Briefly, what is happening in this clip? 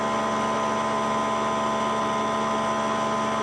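Electric power tool motor running at steady speed with a constant whine, spinning a small bolt against cloth to polish the rust off.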